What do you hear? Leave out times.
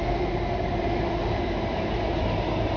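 Alstom C830 metro train heard from inside a motor car while running.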